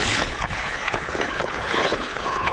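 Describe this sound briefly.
Ice hockey play: skate blades scraping the ice and sticks clacking against the puck and ice in a run of sharp knocks.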